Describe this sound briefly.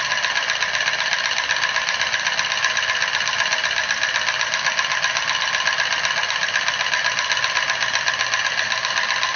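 Small homemade steam engine running: a drink-can boiler drives a syringe piston and CD flywheel, with a rapid, even clatter that keeps up without letting up.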